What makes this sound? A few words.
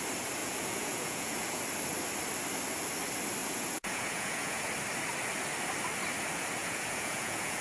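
water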